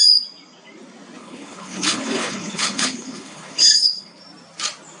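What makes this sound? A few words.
myna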